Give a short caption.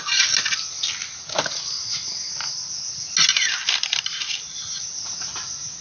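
Kitchen utensils clinking and scraping against a metal wok and a mesh strainer as boiled fern greens are lifted out.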